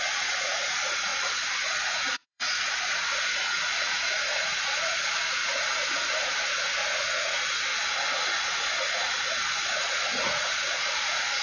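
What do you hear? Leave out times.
Heat gun blowing a steady hiss of hot air over freshly poured epoxy on a cup, which smooths the coat out.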